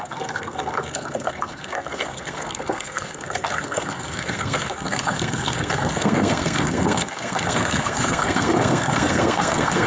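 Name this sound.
water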